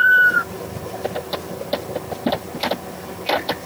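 A kitten's short, high mew just after the start, then a run of faint, irregular clicks and taps from the cats moving about in the pen.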